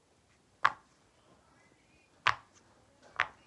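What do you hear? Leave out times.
Silicone pop-it fidget toy being pressed bubble by bubble.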